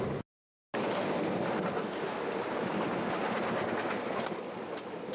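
Strong wind and rough, breaking sea rushing past a small sailing yacht beating to windward, with spray coming over the boat. The noise cuts out for about half a second near the start, then carries on loud and steady.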